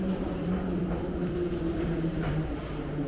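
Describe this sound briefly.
Metro train running into the station and slowing to a stop, its motors humming in a tone that falls in steps as it brakes, over the rumble of the train.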